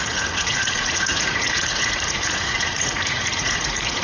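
Warm engine oil from a Honda HS928 snowblower running steadily out of the drain, through a plastic funnel and into a plastic drain pan. The engine was warmed up first, so the oil flows freely.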